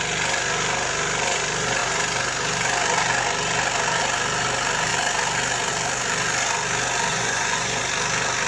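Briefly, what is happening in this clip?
Electric scroll saw starting up and running steadily, its reciprocating blade cutting 1/8-inch plywood.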